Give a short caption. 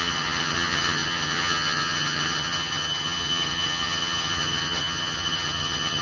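A military helicopter's turbine engine running on the ground: a steady high-pitched whine over an even rushing noise.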